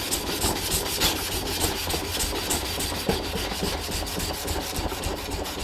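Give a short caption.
Hand sanding the convex-ground steel blade of a kitchen knife: sandpaper on a flat backing rubbed back and forth along the blade in quick, steady strokes.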